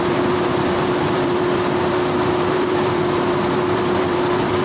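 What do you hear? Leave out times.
Inside the cab of Class 37 diesel-electric locomotive 37905, its Ruston diesel engine running steadily as the train travels along the line: a loud, even drone with one constant hum running through it.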